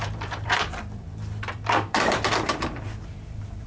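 A few short footstep scuffs and knocks, the loudest about two seconds in, over a steady low electrical hum.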